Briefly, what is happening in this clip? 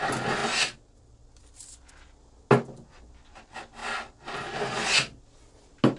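Hand tools working wood.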